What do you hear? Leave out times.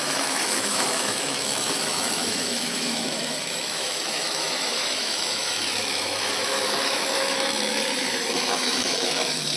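Model tram motor bogie unit running along the track: its small ex-Tenshodo twin-shaft motor with flywheel and worm-and-pinion gearing whirring steadily.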